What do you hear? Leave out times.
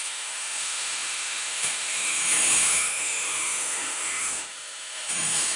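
Angle grinder with a thin cut-off wheel cutting sheet steel. The motor's whine sags in pitch each time the wheel bites into the metal and climbs back between passes, over a harsh grinding hiss.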